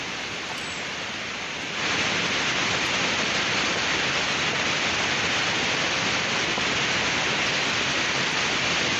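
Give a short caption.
Steady rushing roar of a landslide, with muddy debris and water pouring down a hillside.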